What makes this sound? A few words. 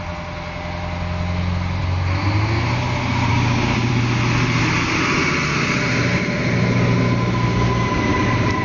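diesel railcar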